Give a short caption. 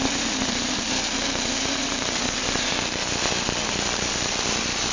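Turbocharged diesel super stock pulling tractor launching and running under full load.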